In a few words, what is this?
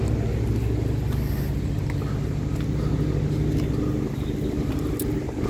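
vehicle engine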